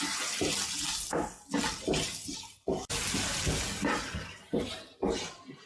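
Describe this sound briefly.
Chopped red onions sizzling in oil in a non-stick pan as they soften with salt, while a wooden spatula stirs them, knocking and scraping against the pan again and again.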